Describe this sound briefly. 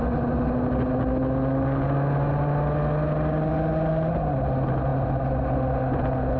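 A Yamaha TD1B two-stroke racing motorcycle's engine pulling hard under load, recorded onboard.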